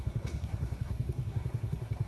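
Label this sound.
engine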